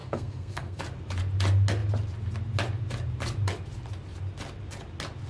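Tarot cards being shuffled and handled: a run of quick, irregular card clicks and snaps, with a low rumble swelling about one and a half seconds in.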